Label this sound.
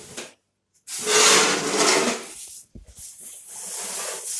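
plastic wrap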